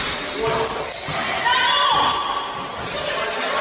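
Basketball being dribbled on a wooden gym floor, with players' voices calling out, all echoing in a large hall.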